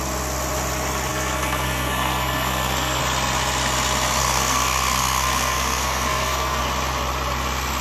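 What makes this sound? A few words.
skid steer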